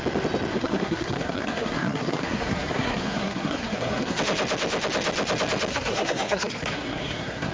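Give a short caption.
Door-mounted machine gun firing rapid bursts from a helicopter, over the steady noise of the helicopter's rotor and engine.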